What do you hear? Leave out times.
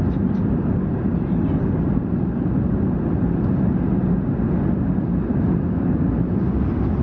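Steady, low-pitched cabin noise of an Airbus A340-300 airliner in cruise: the unbroken hum of airflow and engines inside the passenger cabin.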